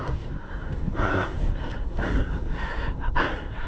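A man breathing hard in heavy, gasping breaths, about one a second, out of breath and trembling with excitement after landing a fish. A steady low rumble runs underneath.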